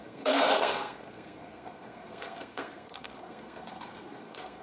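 Dry cat food rattling out of a plastic automatic pet feeder into its tray in one short rush about half a second in, knocked loose by a cat pawing at the outlet. A few light clicks follow.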